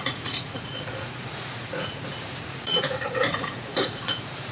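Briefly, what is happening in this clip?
A metal spoon clinking against ceramic bowls as dried black beans are scooped from one bowl and tipped into the other.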